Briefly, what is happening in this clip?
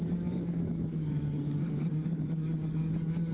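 Racing kart's two-stroke engine heard onboard, its pitch climbing as it accelerates down the straights and dropping off into each corner, several times over, with wind on the microphone.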